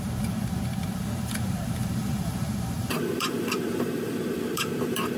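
Metal spoon clinking and scraping against a nonstick wok while stirring bellflower root strips, several sharp clicks in the second half, over steady background noise.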